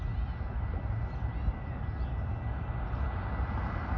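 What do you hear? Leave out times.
Amtrak passenger train approaching.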